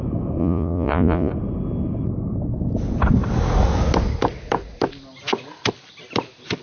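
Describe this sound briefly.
Stone pestle pounding chilies, black pepper and garlic in a stone mortar for curry paste.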